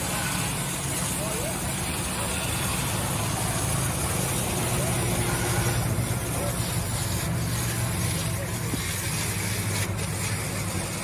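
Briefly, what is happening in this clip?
Fire hose spraying water onto a burning car wreck, a loud steady hiss over a low, even rumble.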